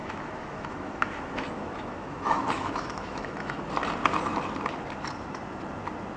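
Small plastic pencil sharpener being handled: a sharp click, then two short bursts of clicking and scraping and a few lighter ticks.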